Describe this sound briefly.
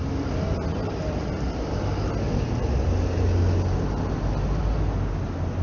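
City road traffic.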